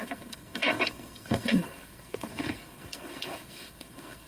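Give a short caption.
Plastic dash trim panel of a Toyota 4Runner knocking and clicking as it is pressed and snapped into place below the climate control.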